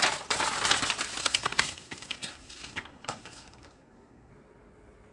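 Sheets of paper rustling and crinkling as they are handled and laid out for tracing, with quick crackly rustles that stop about three and a half seconds in.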